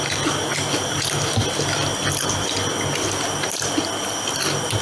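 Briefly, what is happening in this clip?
Close-up eating sounds of battered fried chicken feet being bitten and chewed: irregular crisp crackles and clicks of the coating and bones, with wet chewing in between.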